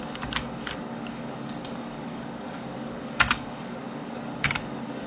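A few separate computer keyboard key presses, some in quick pairs, over a faint steady hum. They are the shortcut keystrokes of 3D modelling work, such as Ctrl+Z and G.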